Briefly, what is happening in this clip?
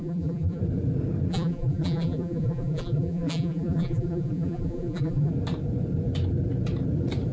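Keys tapped on a Logitech wireless keyboard with a built-in touchpad.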